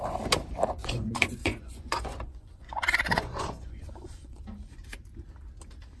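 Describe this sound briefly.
Baby raccoons chittering in a metal window well, among scattered clicks and knocks.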